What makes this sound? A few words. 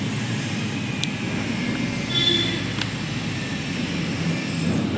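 traffic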